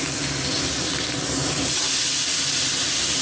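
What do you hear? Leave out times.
Spice-marinated basa catfish fillet sizzling as it pan-fries in a little oil, with a few clicks of tongs and a spatula against the pan.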